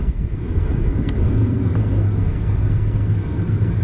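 Small fishing boat's engine running with a steady low hum, over wind rumbling on the microphone. A single sharp click comes about a second in.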